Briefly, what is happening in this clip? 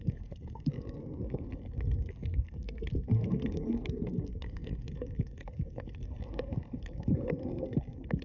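Underwater sound picked up by a submerged camera.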